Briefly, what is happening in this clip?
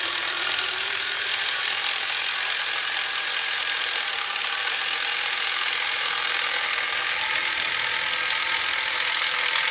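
Hand-held cordless power tool running in three bursts.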